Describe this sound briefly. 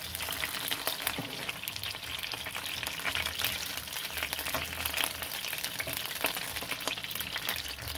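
Red snapper halves frying in hot oil in a nonstick skillet, sizzling and crackling steadily with frequent sharp pops as the fish's juices spatter in the oil. A slotted spatula scrapes and turns the fish in the pan.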